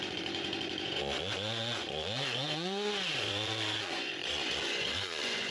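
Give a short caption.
Chainsaw cutting into a standing tree trunk, putting in the felling notch, its engine speed rising and falling as the chain bites.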